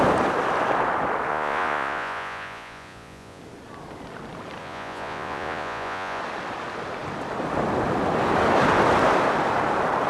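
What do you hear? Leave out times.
Small waves breaking and washing up a pebble beach.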